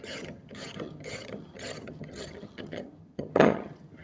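A ratcheting wrench clicking in strokes about twice a second as it turns the screw of a MacPherson strut spring compressor, backing it off to let the coil spring extend. The strokes stop about two and a half seconds in, and a loud clunk follows as the metal wrench is set down on the workbench.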